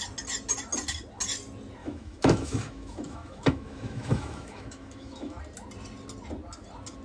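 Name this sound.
utensil on bowl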